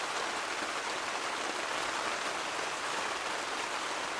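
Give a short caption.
Rain falling steadily, heard as an even hiss.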